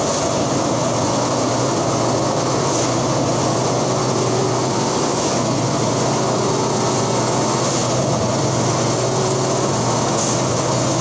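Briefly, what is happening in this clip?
Plasser & Theurer 09-32 CSM track tamping machine running steadily as it rolls slowly past on the rails, its diesel engine giving a constant hum.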